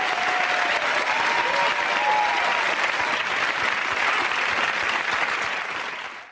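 Television studio audience applauding steadily, cutting off suddenly near the end.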